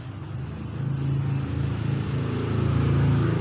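A motor vehicle's engine running with a steady low hum, growing louder from about half a second in.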